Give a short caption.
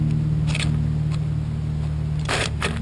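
Steller's jay handling peanuts in the shell right beside the camera.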